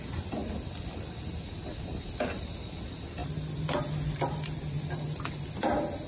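Stainless steel tongs clicking and scraping against a gas grill's metal grates as strips of venison are picked up and turned, a handful of sharp clacks with the loudest about five and a half seconds in, over faint sizzling of the meat.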